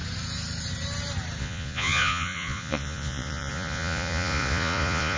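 A two-stroke snowmobile engine runs with a steady drone as the sled rides through deep snow. A brief wavering high sound comes about one and a half seconds in, and a single sharp click about two and a half seconds in.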